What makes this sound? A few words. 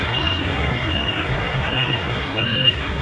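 reversing alarm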